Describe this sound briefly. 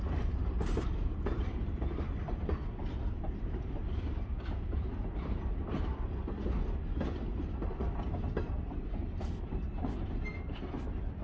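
Freight train of high-sided open-top cars rolling past close by.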